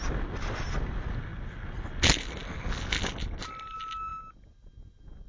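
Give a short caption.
Wind buffeting the onboard camera of a ParkZone T-28 Trojan electric foam RC plane as it flies low.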